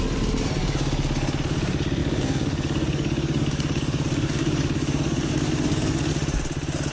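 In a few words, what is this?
motorcycle engine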